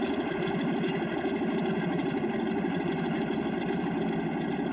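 Propeller airplane engine running steadily in flight: a fast, even drone.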